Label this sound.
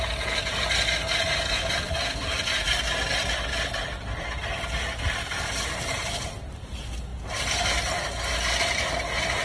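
reel mower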